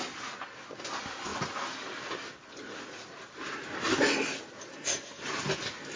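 Clothing and boots scraping and rustling against limestone as a person squeezes down through a narrow crevice, with a few short knocks and scuffs. The sharpest comes about five seconds in.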